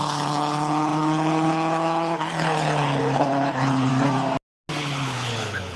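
Open-wheel single-seater racing car's engine running hard at high revs as it passes close by and climbs away. The note steps down in pitch about halfway through, cuts out briefly near the end, then falls away.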